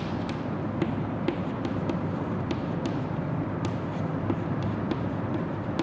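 Chalk writing on a blackboard: irregular sharp taps, about two a second, over a steady background hiss.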